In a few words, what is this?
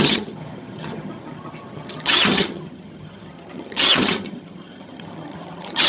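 staple gun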